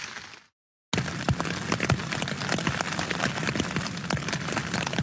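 Rain falling on a tent's fabric, heard from inside the tent: a dense steady hiss packed with many separate drop taps. A fading sound drops to a moment of silence just under half a second in, and the rain starts about half a second in.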